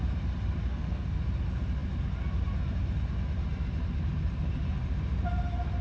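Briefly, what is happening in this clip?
Narrow-gauge diesel locomotive idling, a steady low rumble.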